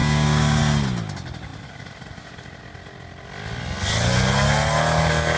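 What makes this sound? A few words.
paramotor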